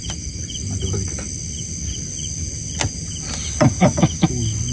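Night chorus of crickets and other insects: a steady high-pitched trill with a pulsing chirp repeating under it. A single click about three seconds in and a brief cluster of short low sounds around four seconds in are the loudest moments.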